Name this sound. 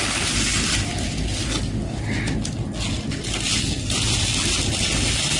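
plastic wrap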